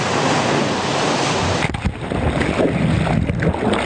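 Seawater rushing and splashing around a person plunging in after a cliff jump. About halfway through it becomes a muffled underwater rushing and bubbling, heard from a head-mounted camera under the surface.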